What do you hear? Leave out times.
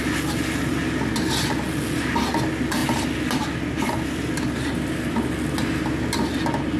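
Metal spatula scraping and clattering against a steel wok while wet noodles are stir-fried, with many short scrapes and knocks over steady sizzling. A steady low hum runs underneath.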